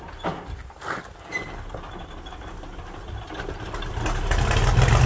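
The International Harvester tractor's transplanted V6 Cummins diesel catches while the tractor is being push-started downhill. About four seconds in it fires and runs, getting louder towards the end. It is being crash-started because a bad alternator possibly kept it from starting normally.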